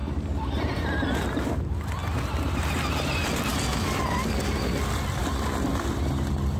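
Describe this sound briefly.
Radio-controlled crawler truck's electric motor and gears whining as it climbs a dirt slope, the pitch wavering up and down with the throttle.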